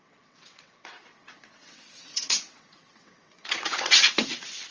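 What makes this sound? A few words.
vacuum cleaner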